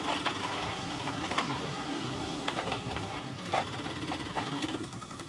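The small motor of a remote-control toy auto-rickshaw runs steadily as it climbs concrete steps, with a few short knocks.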